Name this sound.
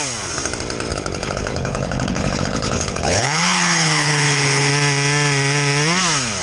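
chainsaw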